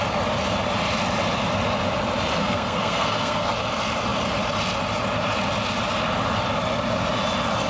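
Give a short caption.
Claas Jaguar 970 forage harvester with its MAN V8 engine running steadily under load while chopping maize, a continuous drone of engine, cutting drum and crop blower.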